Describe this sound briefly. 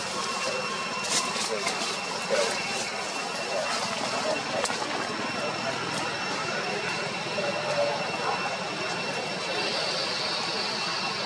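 Forest ambience: a steady, high-pitched insect drone with scattered clicks and rustles, mostly in the first two-thirds, and faint voice-like sounds underneath.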